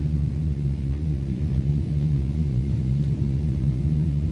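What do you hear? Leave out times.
Steady low rumble of a Boeing 777-300's engines and airflow, heard inside the passenger cabin during the climb after takeoff.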